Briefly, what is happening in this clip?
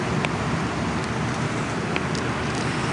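Steady road noise of a car driving, with a few faint ticks.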